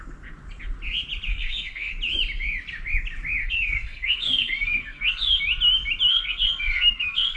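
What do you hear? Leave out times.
Wild songbirds chirping in a tree.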